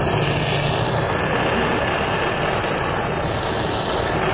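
High-pressure LPG torch burning with a steady rushing hiss. The steady sound is the sign that the torch is lit, even though its flame can hardly be seen.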